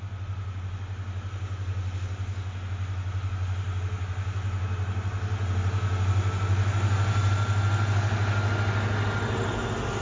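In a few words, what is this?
diesel train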